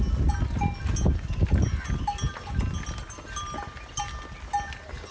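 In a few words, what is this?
cowbell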